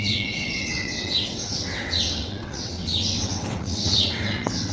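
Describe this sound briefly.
Small birds chirping busily throughout over a steady low hum.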